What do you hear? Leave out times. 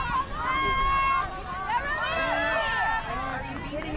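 Several high-pitched girls' voices shouting and calling out across the field, overlapping one another throughout.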